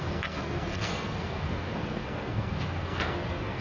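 Steady kitchen noise, a low rumble with hiss under it, with a few light clicks of a utensil against the pan.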